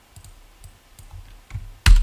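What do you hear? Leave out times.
Computer keyboard and mouse clicks.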